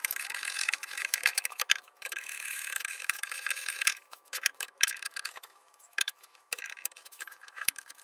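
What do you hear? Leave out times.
Hand tools, pliers and a chisel, working a thin pine board on a wooden bench. Irregular sharp clicks and taps go on throughout.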